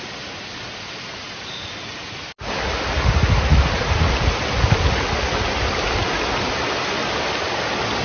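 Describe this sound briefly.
Steady outdoor rushing hiss with no clear single source.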